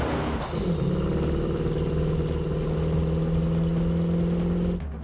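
Muscle car's V8 engine running at high, steady revs. A noisy rush in the first second gives way to the engine note, which dips slightly and then holds steady before cutting off abruptly about five seconds in.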